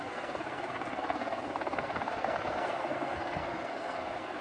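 Royal Navy Westland Sea King search-and-rescue helicopter flying low, its twin turboshaft engines running and its rotor blades beating rapidly and steadily, growing a little louder in the middle.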